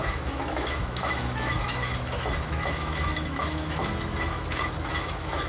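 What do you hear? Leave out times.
Wooden spatula stirring dry-roasting makhana (popped lotus seeds) around a non-stick kadhai.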